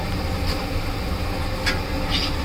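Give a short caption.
Steady sizzle and rumble of potato chips deep-frying in hot oil, with a few faint clicks.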